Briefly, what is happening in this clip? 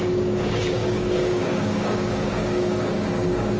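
Maokong Gondola cabin rolling through a station on its drive wheels, heard from inside the cabin.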